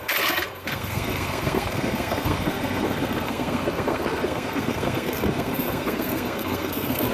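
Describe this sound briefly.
Heavy steel tie-down chains rattling and clanking as they are handled and hooked over a tractor on a trailer's metal-and-wood deck.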